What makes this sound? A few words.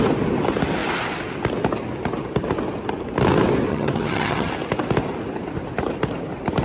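fireworks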